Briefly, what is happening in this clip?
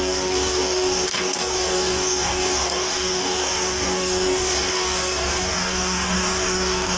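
Steady mechanical hum, like a fan or air conditioner running.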